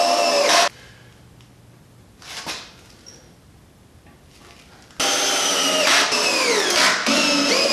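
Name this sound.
cordless drill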